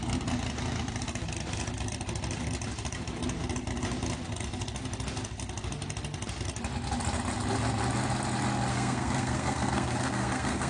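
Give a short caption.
Chevrolet S10 drag-racing pickup's engine running hard at high revs during burnouts.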